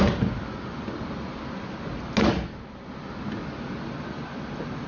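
Clinical-waste wheelie bin's key lock and lid: a couple of small metal clicks from the key in the lock, then one loud knock about two and a half seconds in as the lid is worked down. The bent lock is not catching, so the lid does not lock.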